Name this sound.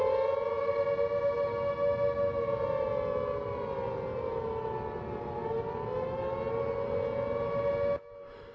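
siren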